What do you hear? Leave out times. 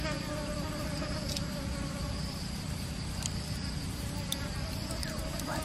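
Steady insect buzzing and droning with a low rumble underneath, and a few faint clicks scattered through it.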